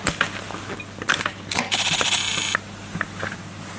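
A few light clicks and taps, then a short buzzing whirr from a camera's zoom lens motor about two seconds in, lasting under a second.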